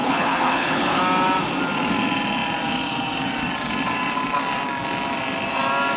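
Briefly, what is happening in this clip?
Modified Goped's small two-stroke engine at high revs under way, its pitch climbing as it accelerates.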